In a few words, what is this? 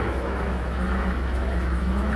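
car engine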